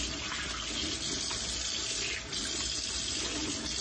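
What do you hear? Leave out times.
Kitchen tap running into a sink while hands are rubbed and rinsed under the stream, the water splashing off them into the basin.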